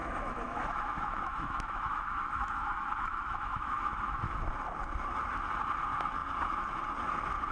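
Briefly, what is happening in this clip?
Muffled underwater sound of a swimming pool picked up by a submerged camera: a steady rushing hum of the water with dull thumps now and then from swimmers kicking and splashing.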